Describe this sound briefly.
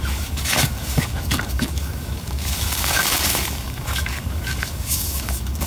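Shovel digging and mixing clay soil and gravel in a planting hole: irregular sharp clicks of the blade striking stones, between a few longer scraping strokes.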